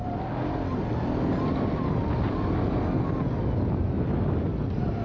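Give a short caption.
ATV engine running under throttle as the quad is ridden across ice.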